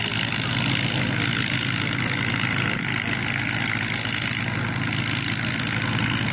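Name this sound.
aircraft engine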